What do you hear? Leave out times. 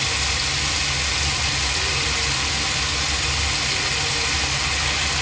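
Onions and bitter gourd slices frying in a kadai over a high gas flame, a steady sizzle under a constant low hum.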